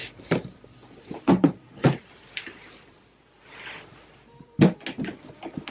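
Irregular knocks and clunks of a clear plastic storage box being handled on a wooden table, with soft rustling as a pile of fabric scrunchies is moved about.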